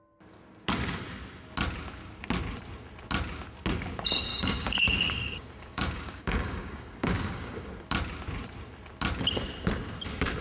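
A basketball being dribbled on a wooden gym floor, bounces about two a second starting about half a second in, echoing in the hall, with short high sneaker squeaks between them.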